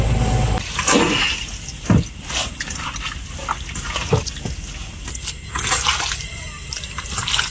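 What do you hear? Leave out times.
Raw chicken pieces being mixed by hand with spice paste in a steel bowl: wet squelching and scraping.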